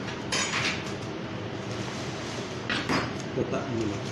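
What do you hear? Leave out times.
A kitchen knife and utensils knocking and clattering on a cutting board.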